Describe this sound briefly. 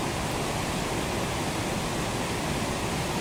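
Mountain stream flowing over a shallow rocky bed.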